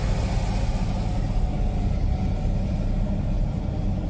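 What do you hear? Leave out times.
Car cabin road noise while driving on a wet, flooded road: a steady low rumble of engine and tyres.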